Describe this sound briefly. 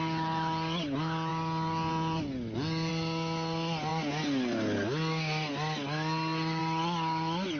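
Losi 5ive-T's 26cc two-stroke gas engine running at high revs. The throttle is let off and opened again several times, so the pitch drops briefly and climbs back.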